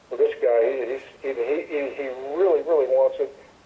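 Speech: a person talking, sounding thin, as over a telephone line.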